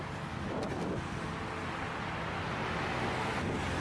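Freeway traffic passing close by: a steady, even rush of road noise.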